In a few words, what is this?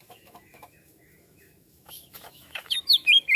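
leafbird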